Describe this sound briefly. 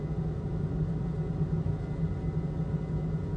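Steady low electric hum of running bench equipment, a fan or blower, with a couple of faint clicks.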